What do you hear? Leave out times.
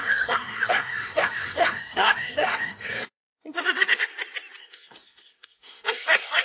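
Laughter in rapid, repeated bursts.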